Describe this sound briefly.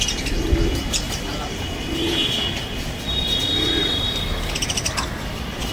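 Budgerigars chirping and chattering in short, fast trills.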